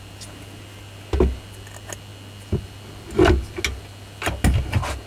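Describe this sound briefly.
Parts of a disassembled Makita hammer drill being handled and set down on a workbench: a few sharp knocks and clicks of plastic and metal.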